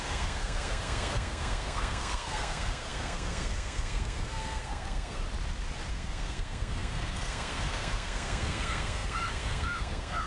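Surf washing ashore with wind buffeting the microphone in a steady low rumble. Near the end, a quick run of about five short high calls, each rising and falling.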